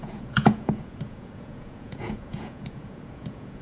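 Computer mouse clicking, about ten short clicks at irregular intervals, the loudest few bunched about half a second in.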